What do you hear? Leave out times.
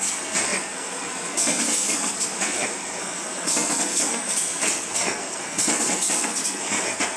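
Automatic corrugated cardboard partition assembling machine running: a steady mechanical clatter of knocks.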